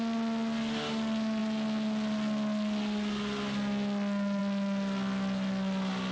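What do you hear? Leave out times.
Yamaha MT-09's three-cylinder engine.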